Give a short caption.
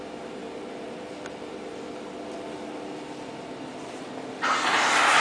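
A steady machine hum of several even tones.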